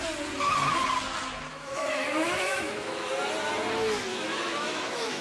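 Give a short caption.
Race car engines running hard at high revs on a film soundtrack, their pitch sweeping up and down as the cars accelerate and pass.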